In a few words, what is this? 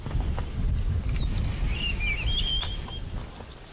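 nature ambience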